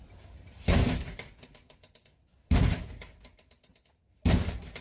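A handheld police battering ram strikes a front door three times, heavy blows about two seconds apart, each one dying away quickly.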